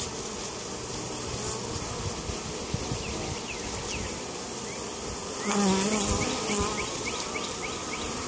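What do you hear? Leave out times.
Honey bees buzzing in a steady hum around an opened hive, with louder buzzes swelling up a few times.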